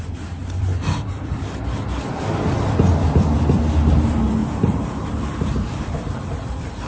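Microfiber cloth rubbing MudPaint clear wax over a decoupaged board in a quick once-over, a steady scrubbing that is loudest in the middle and eases off near the end.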